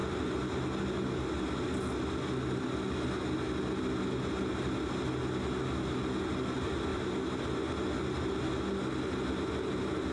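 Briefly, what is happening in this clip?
Dash 8-Q400's Pratt & Whitney PW150A turboprops and propellers heard inside the cabin during taxi: a steady drone with several fixed low tones, unchanging in level.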